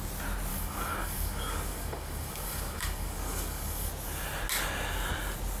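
Gloved hand wiping across a whiteboard in soft rubbing strokes, with two sharp clicks about three seconds in and near five seconds, over a steady low electrical hum.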